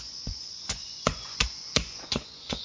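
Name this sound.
machete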